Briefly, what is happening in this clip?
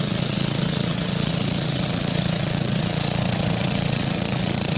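Engine of a narrow river longboat running steadily at speed, a loud even drone, over the rush of water and wind past the moving boat.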